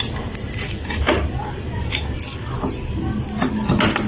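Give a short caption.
Clear glitter slime being pressed and poked with fingers.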